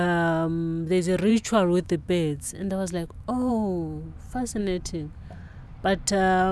Lupane, Zimbabwe - Learning about rainmaking and birds in Binga...
...i asked Gogo in particular to tell us about her recent research in Binga that she had mentioned to the night before.... Thembi discovered that the geographically and historically closest rain-maker to her area in Lupane had lived in Binga... she went for a two-weeks research to Binga, and got to know the story of Maalila. He used to perform rain-making rituals at Binga’s hot springs until the Zimbabwe government and National Parks claimed the land as private property. Based on Gogo’s research, a thirteen-episode TV series about Maalila was developed and produced in Binga...
Thembi Ngwabi now better known as Gogo (Ugogo means granny in Ndebele) describes her transformation from a young creative woman grown up in town (Bulawayo), a dancer, bass-guitarist, director of plays and films and of the Amakhosi Performing Arts Academy to a rapidly-aged, traditional rain-dancer in the Lupane bushland…
14 October 2018, 08:36